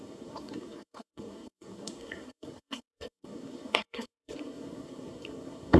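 A man drinking from a plastic water bottle: faint swallowing and mouth sounds with scattered small clicks, the loudest near the end, over a low steady room hum. The audio repeatedly cuts to dead silence for moments at a time as the live-stream signal drops out.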